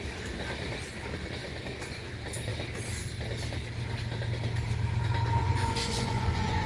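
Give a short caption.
Coal train hopper cars rolling past: a steady rumble of steel wheels on rail, with repeated clicks over the rail joints and some wheel squeal.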